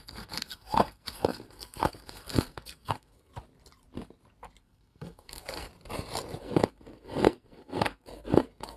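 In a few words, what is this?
shaved ice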